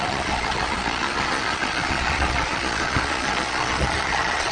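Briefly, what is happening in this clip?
Wind buffeting the microphone over a steady hiss of light rain.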